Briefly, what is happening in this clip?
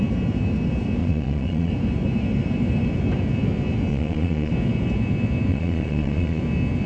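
Jet airliner's turbofan engines at takeoff power, heard from inside the cabin during the takeoff roll and liftoff: a loud, steady roar with a high whine held throughout.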